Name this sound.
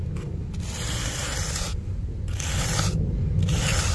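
jointing iron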